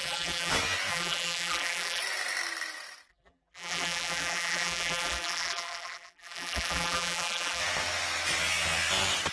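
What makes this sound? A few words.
metalworking tool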